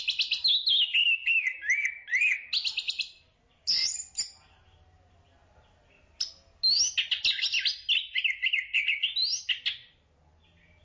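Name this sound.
thrush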